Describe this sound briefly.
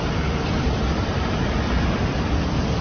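Steady low rumbling noise with no distinct events, like outdoor street or wind ambience.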